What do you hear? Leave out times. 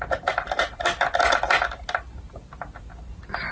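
Hand screwdriver tightening screws into the plastic base of a Shark Rotator vacuum's floor nozzle: a run of irregular small clicks and scrapes.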